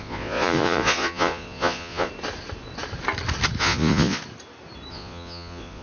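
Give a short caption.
Birds chirping in the background.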